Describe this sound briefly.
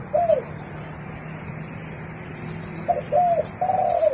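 Spotted dove cooing.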